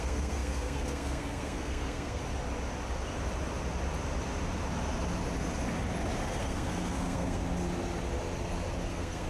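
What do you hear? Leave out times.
Heavy toll-road traffic: trucks and cars passing close by with a steady tyre and engine rumble, truck engines droning as they go past.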